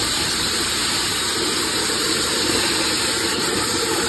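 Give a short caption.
Titan II rocket engine static firing on a vertical test stand.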